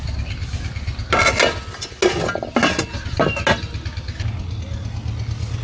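Clanks and knocks of a wooden spatula and an aluminium lid against a large aluminium cooking pot as the pot is stirred and covered: about five sharp hits in quick succession, the loudest with a short metallic ring, over a steady low rumble.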